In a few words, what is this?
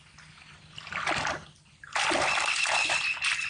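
fish splash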